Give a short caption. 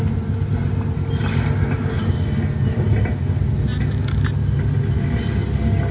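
A steady low background rumble, with a few faint clicks and clacks of plastic CD cases being handled.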